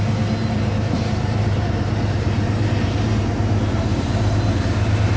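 A steady low hum with a faint even background noise, unchanging throughout.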